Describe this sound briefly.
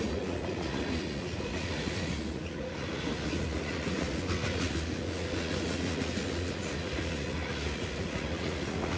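Cars of a long CSX mixed-freight (manifest) train rolling past at speed: a steady rumble with a fast, uneven run of wheel clicks over the rail joints and a faint steady tone underneath.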